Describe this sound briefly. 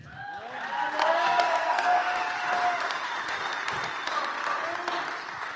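Audience applauding, with a voice or two calling out.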